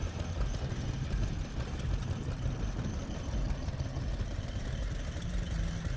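Vintage stationary engines running, a steady rapid knocking beat of engine firing.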